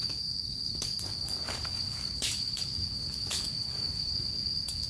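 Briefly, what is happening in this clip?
Steady high-pitched insect drone in the forest.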